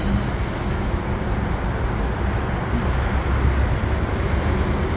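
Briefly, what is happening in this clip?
Steady city road-traffic noise, a constant rumble with most of its weight low down and no distinct single events.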